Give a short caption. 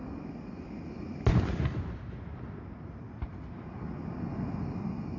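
Fireworks going off out of sight.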